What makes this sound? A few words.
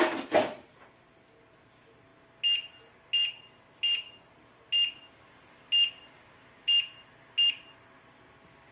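induction hob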